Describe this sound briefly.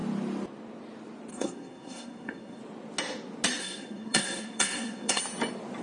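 Hammer blows on a steel rod used as a drift, knocking the old pivot pin out of an LML Vespa's front suspension hub.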